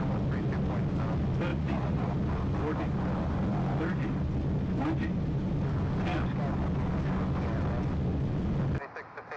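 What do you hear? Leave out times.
Jet airliner engine roar at very close range, loud enough to overload the recording.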